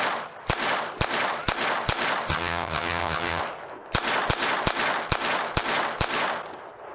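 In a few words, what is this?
pistol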